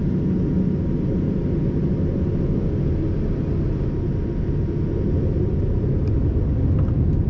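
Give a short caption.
Steady rumble of a Boeing 787-9 heard from inside the passenger cabin.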